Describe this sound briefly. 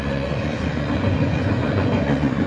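Double-stack intermodal freight train rolling past at speed: a steady, unbroken rumble of well cars and wheels on the rails.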